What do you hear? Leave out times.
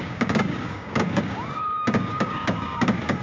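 Fireworks going off in rapid succession.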